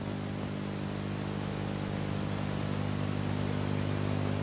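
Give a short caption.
Hiss and hum of an old film soundtrack.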